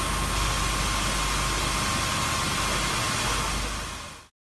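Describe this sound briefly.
Fire engines' engines and pumps running hard to drive their water monitors, with the spray of the jets hissing over it, an uneven low rumble and a steady high whine throughout.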